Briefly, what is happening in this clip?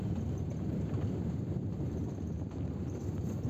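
Diesel locomotive running light along the track: a steady running noise with irregular clatter of the wheels on the rails.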